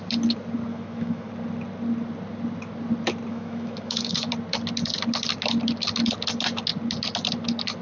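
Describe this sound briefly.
Typing on a computer keyboard.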